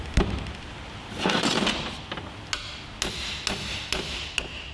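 Hammer driving a screwdriver against a rusted-in seal in the top nut of a John Deere tractor's power steering column. Two sharp metallic blows come first, then a short scrape, then a steady run of ringing blows about two a second.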